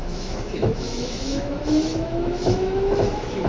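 Seibu 2000 series electric train running, with the whine of its traction motors and gears rising steadily in pitch as it picks up speed. Sharp clacks of the wheels over rail joints come every half second to a second over a low rumble.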